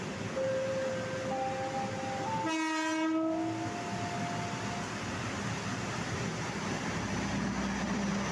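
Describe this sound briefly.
Long-distance passenger train running fast through the station, a loud steady rush of wheels on rail.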